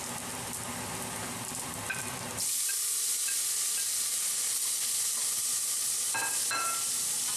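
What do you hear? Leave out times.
Onion and garlic sizzling gently in hot olive oil in a stainless steel pot.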